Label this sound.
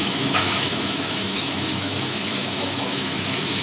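frying food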